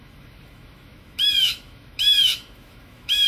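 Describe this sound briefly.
Blue jay giving about thirty harsh 'jay' jeer calls in bouts of two to eight, with short pauses between bouts. This is the scolding alarm call blue jays use to mob a predator such as a cat.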